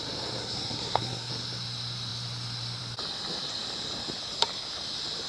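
A steady high buzzing of insects, with a low hum underneath that stops about halfway. Two light clinks of a spoon against a steel cooking pot come as rice is stirred into boiling water.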